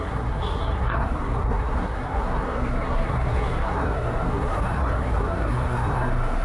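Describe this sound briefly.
Busy city-street traffic with passersby talking.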